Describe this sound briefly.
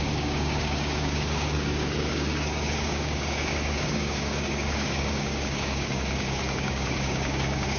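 Wheat thresher running at full work, driven by an Eicher 242 tractor's diesel engine. The engine and the thresher's spinning drum and fan make a loud, steady drone with a continuous rushing noise over it as stalks are fed in and threshed.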